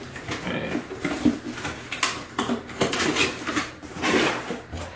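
A cardboard tool box being opened by hand: its end tab and flap are pulled and worked open, with cardboard scraping and rustling in short, irregular bursts.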